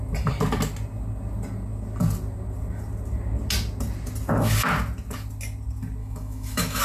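Chinese cleaver cutting winter melon on a bamboo cutting board: a few separate knocks of the blade striking the board, the loudest about five seconds in, over a faint steady low hum.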